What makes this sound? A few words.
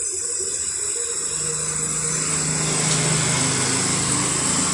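motor vehicle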